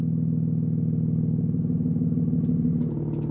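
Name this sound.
car exhaust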